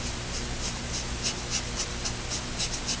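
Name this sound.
paintbrush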